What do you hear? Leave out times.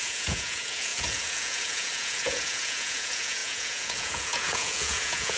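Chopped tomato, onion and spices sizzling as they fry in a stainless steel pot.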